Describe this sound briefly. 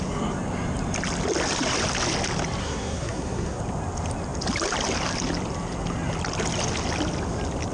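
Kayak paddle blades dipping and pulling through river water.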